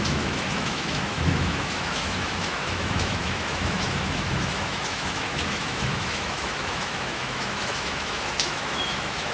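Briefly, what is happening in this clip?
Steady heavy rain with scattered close drop ticks.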